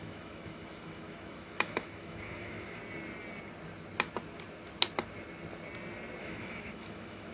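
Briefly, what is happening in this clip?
Sharp plastic button clicks as a DVD menu is navigated, some single and some in quick runs of three to five, scattered irregularly.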